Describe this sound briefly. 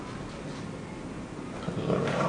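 Two sharp pops from finger joints being adjusted by hand.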